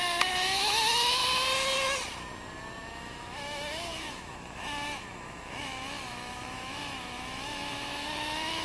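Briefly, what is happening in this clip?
Nitro RC buggy's small two-stroke glow engine revving hard.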